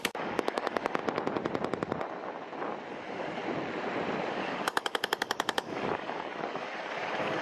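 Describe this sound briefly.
Automatic machine-gun fire in rapid bursts.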